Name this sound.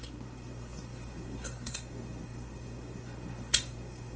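spoon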